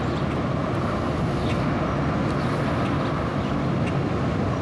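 Steady outdoor ambience: an even low rumble of distant traffic, with a few faint ticks.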